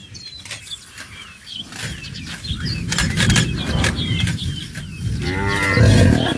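An African buffalo gives one low, drawn-out bawl about five and a half seconds in, the loudest sound here.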